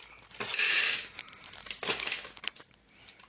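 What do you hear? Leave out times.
Jelly beans tipped from a cardboard box into a bowl.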